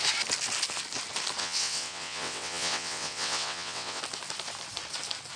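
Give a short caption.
Granular pre-emergent weed preventer (Andersons Easy Weeder) showering from the holes of its shaker bag onto gravel and wood-chip mulch: a dense, steady, rain-like pattering crackle, with footsteps crunching through the mulch.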